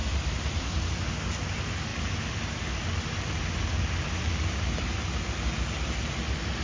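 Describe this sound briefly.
Steady wind noise on the microphone: a flickering low rumble under an even hiss, with no distinct events.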